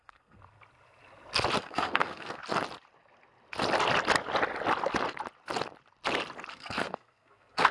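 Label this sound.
water splashing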